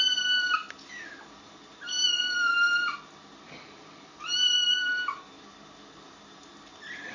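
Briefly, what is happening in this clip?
Young kittens meowing.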